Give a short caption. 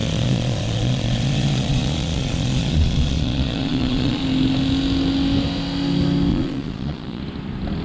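Small gasoline engine of lawn-care equipment running steadily at high speed with an even, unbroken drone.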